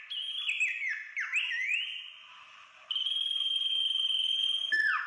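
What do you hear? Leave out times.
Common iora (sirtu) calls played as a bird-lure recording. A series of short whistled notes slurs downward.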